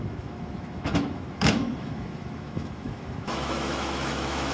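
Wind rumbling on the microphone with two sharp knocks, the second the loudest, then an abrupt switch about three seconds in to a steady engine hum under a hiss.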